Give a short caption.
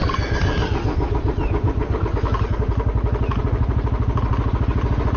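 Motorcycle engine running while the bike rides over a rough, stony road, with scattered knocks and rattles.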